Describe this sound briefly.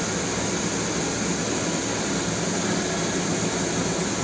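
High-speed double-twist wire bunching machines running: a loud, steady mechanical noise with a strong high hiss, unchanging throughout.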